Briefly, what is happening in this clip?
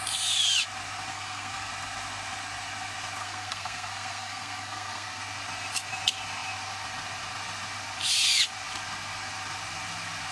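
Steady mechanical hum.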